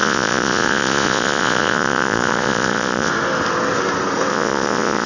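Several small commuter motorcycles riding together at steady speed, their engines blending into a continuous drone.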